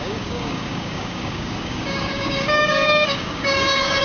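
A vehicle horn honks twice, the first note a little over a second long about two seconds in, the second starting just before the end. Underneath is the steady rumble of wind and road noise from a moving motorcycle.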